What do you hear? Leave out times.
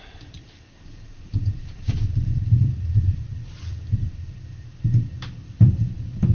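Computer keyboard typing.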